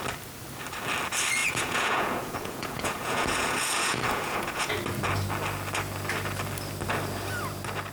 again intrigued how different meals sound while cooking. oatmeal. mush keeps puffing with sharp bursts as the air sacks are released.